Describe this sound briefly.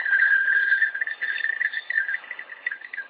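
Bell on a hunting hound's collar jingling continuously and irregularly as the dog moves through the brush: a steady metallic ringing broken by rapid clinks.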